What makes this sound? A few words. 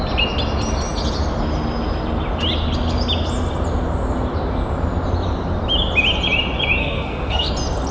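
bird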